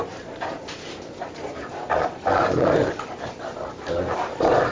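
A Great Dane puppy and a Cirneco dell'Etna play-fighting, with short bursts of dog growling about two seconds in, again at two and a half to three seconds, and near the end.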